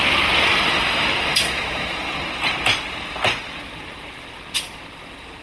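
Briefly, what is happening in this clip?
A narrow-gauge PD1 draisine running along the track.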